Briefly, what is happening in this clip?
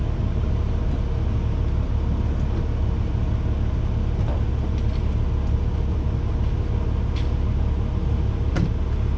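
Fire engine's diesel engine idling steadily, heard from inside the crew cab, as a constant low hum.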